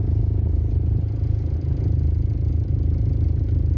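Hired canal boat's engine running steadily, a loud low hum with a fast even pulse.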